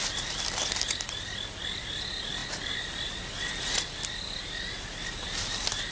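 Night-time bush ambience: a small creature chirping in a steady rhythm, about three chirps a second, over a soft hiss, with a few brief clicks.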